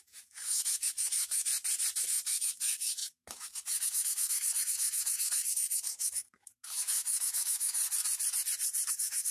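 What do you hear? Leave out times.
Hand sanding the old wooden handle of a small ball-peen hammer with 220-grit sandpaper.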